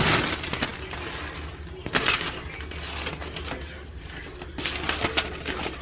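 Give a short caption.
Paper shopping bag and tissue paper rustling and crinkling as a hand rummages through them.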